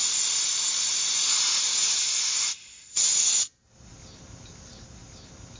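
R-22 refrigerant and air hissing out of a cracked-open hose connection at the recovery tank, purging air from the recovery hose. The loud hiss breaks off briefly near three seconds, spurts once more for about half a second, then stops.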